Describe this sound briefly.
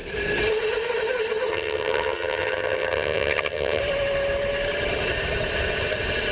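Electric go-kart motor whining under way.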